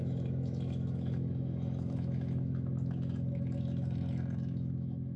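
A steady, mechanical-sounding low drone made of several held tones, setting in abruptly and holding even, beginning to tail off at the very end.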